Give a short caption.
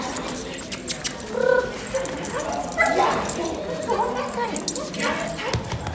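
A dog barking several times.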